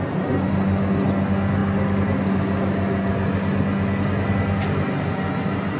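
A steady mechanical hum with a constant low tone.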